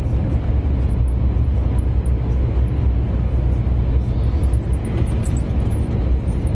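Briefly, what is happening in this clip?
Lorry diesel engine and road noise: a steady low drone of the truck driving along.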